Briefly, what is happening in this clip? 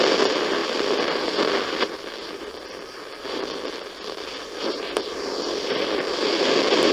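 Ultrasonic refrigerant leak detector's output: a crackling static hiss as its probe is held at a leaking copper coil tube, the sign of refrigerant escaping from the leak.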